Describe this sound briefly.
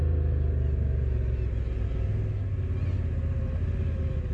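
Motorcycle engine running steadily at low revs as the bike rolls slowly, its note easing down slightly.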